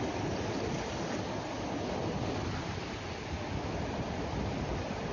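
Surf breaking and washing up a sandy beach, a steady rushing noise, with wind rumbling on the microphone.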